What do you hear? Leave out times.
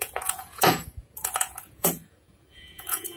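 A metal pastry-cutting wheel clicks and taps against a wooden rolling board as it cuts through a thin sheet of rolled dough.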